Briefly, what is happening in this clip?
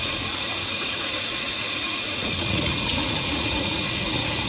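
Water tap running into a sink.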